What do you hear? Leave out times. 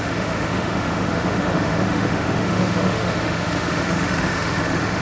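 Steady drone of an idling engine.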